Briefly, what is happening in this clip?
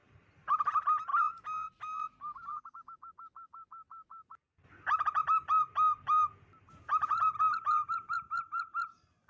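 Zebra dove (perkutut) cooing: loud bouts of rapid staccato coos joined by softer, fast trilled runs, with two short pauses. This is the perkutut lure call (pancingan) used to draw in other doves.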